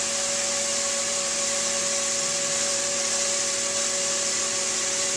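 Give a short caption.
CNC stone router's spindle driving a diamond polishing wheel along a countertop edge under water spray: a steady machine whine with several fixed tones over a strong, even hiss.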